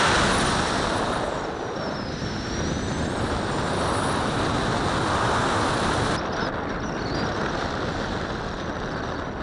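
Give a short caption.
Air rushing past an onboard camera on a Tracer RC glider in flight, with a thin high whistle that rises in pitch.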